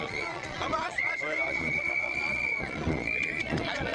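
A whistle blown in long trilling blasts over a crowd of shouting voices: one held blast from about a second in, then a shorter one near the end.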